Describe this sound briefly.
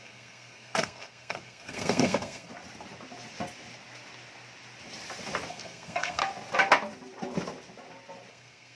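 A large cardboard carton scraping and rubbing as it is lifted and pulled off a twin-tub washing machine and its styrofoam packing.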